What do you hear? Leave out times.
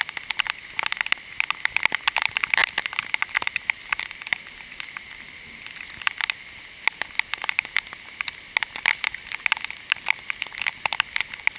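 Heavy rain, with drops striking the camera as a dense, irregular patter of sharp ticks over a steady hiss.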